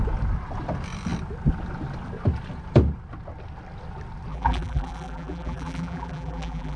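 Small fishing boat at sea: a steady low rumble of wind and water, with several sharp knocks on the boat, the loudest about three seconds in.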